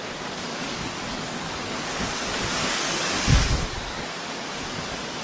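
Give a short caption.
Steady rushing of a waterfall plunging into its pool, with a few low rumbles of wind on the microphone now and then.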